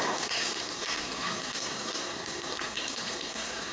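Hot cooking oil at about 325 °F in a cast-iron pot sizzling faintly, with scattered small pops and crackles.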